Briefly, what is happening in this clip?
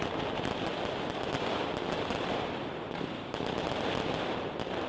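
Fireworks going off in a dense, continuous barrage: rapid bangs and crackle from bursting aerial shells and spraying fountains.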